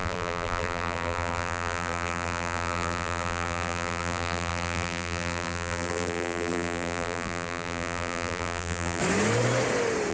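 Diesel tractor engines idling in a line of parked tractors. A JCB Fastrac's engine close by grows louder twice, about six and nine seconds in, with its pitch rising and falling each time.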